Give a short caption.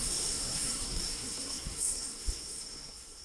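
Background noise picked up by the recording microphone: two steady high-pitched tones over a low rumble.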